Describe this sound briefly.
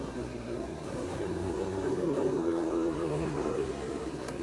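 Small motorcycle engine running under the rider, its pitch rising and falling as the throttle opens and closes while riding slowly.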